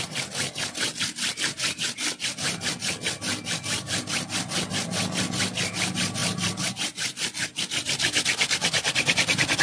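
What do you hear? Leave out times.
Hand-drill friction fire: a wooden spindle twisted back and forth between the palms, grinding into a wooden hearth plank with a fast, even rasping rhythm.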